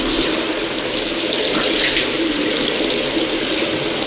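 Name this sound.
water tap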